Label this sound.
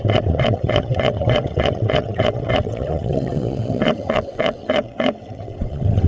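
scuba regulator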